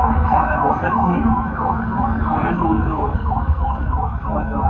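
A siren in a fast yelp, its pitch sweeping up and down about three times a second, starting just after the beginning, over a steady low rumble.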